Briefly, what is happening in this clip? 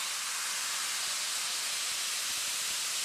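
Three-cylinder Peppercorn A1 steam locomotive 60163 Tornado blowing off steam with a loud, steady hiss from its open cylinder drain cocks.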